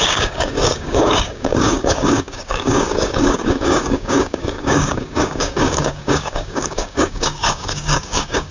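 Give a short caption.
Crunching and chewing of soft, frosty foam ice bitten from a frozen star-shaped slab: a dense run of sharp, close crackles and crunches, with louder bites now and then.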